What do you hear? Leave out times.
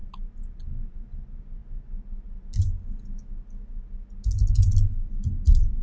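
Computer mouse clicking.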